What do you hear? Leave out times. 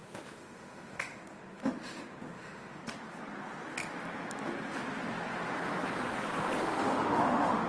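Scattered light taps and thumps of burpees on foam floor mats: hands and feet landing, and the landings of the jumps.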